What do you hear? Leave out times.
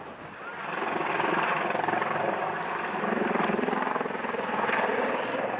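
Apache attack helicopter flying a display overhead.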